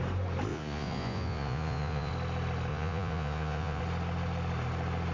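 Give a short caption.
2002 Dodge Ram dually's 24-valve Cummins diesel running at low speed, growing steadily louder as the truck drives up and pulls in close.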